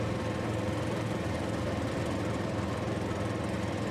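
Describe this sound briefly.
Heavy machinery's diesel engine running steadily at a constant speed, a continuous drone with a steady hum in it.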